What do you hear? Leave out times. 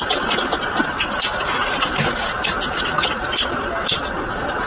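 Close-up eating sounds: chewing and mouth smacks on a pan-fried scallion pancake and stir-fried greens, with chopsticks clicking against ceramic dishes.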